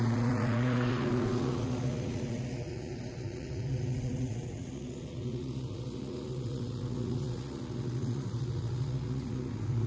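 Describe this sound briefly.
Cub Cadet zero-turn mower running steadily while mowing, a constant engine hum.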